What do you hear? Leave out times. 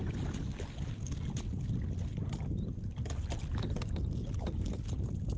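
Wind buffeting the microphone over water splashing and sloshing around a kayak.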